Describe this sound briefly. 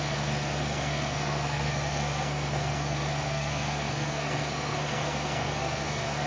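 A large band sawmill running steadily.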